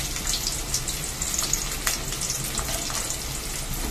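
Sliced red onion frying in oil in a kadai: a faint, steady sizzle with scattered irregular crackles.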